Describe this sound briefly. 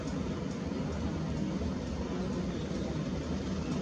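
Steady outdoor ambience of murmuring voices and distant traffic hum.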